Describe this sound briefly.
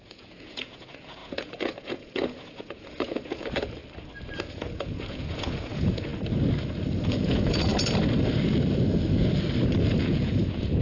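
Jamis mountain bike ridden on dirt singletrack, heard from a handlebar-mounted action camera.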